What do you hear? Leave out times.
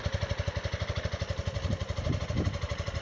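Piaggio MP3 400 scooter's water-cooled four-stroke single-cylinder engine idling steadily.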